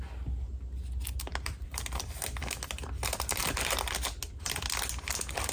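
A stack of small paper tickets being flipped and handled: soft rustling and rapid crackles that begin about half a second in and grow busier toward the end.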